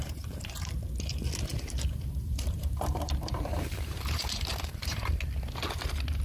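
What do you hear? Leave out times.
Railway ballast stones clicking and crunching as they are picked up and handled, a scatter of irregular sharp knocks, with a steady low rumble underneath.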